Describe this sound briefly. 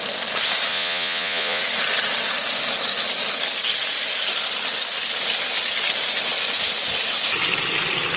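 Boneless chicken pieces sizzling as they fry in oil in a nonstick pan, a steady high sizzle.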